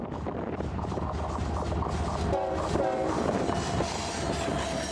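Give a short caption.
CSX freight train's cars rushing past at speed, wheels clattering over the rails.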